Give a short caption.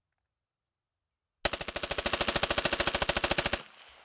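AR-pattern rifle in .300 Blackout firing one full-auto burst of supersonic 150-grain rounds through a Walker Defense Nero 7.62 muzzle brake.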